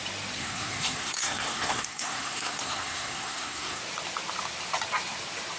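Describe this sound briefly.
Hand tools and small metal parts on a diesel engine clicking, tapping and clinking now and then as fittings are worked by hand.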